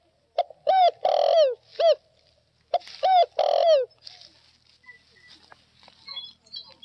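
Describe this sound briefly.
Spotted dove cooing.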